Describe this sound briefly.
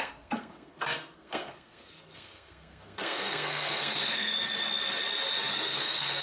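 Four or five sharp knocks.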